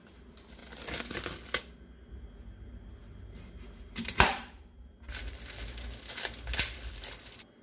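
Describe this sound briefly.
Food-prep sounds on a wooden cutting board: scattered knife taps and chops as vegetables are cut and handled.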